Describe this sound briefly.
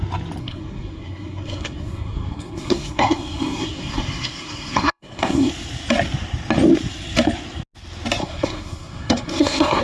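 A ladle stirring and scraping a large pot of frying onions and tomatoes, over a low sizzle.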